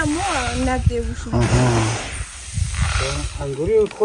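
Women's voices talking over a hissing rustle of wheat grain being shovelled and tossed onto a heap for winnowing.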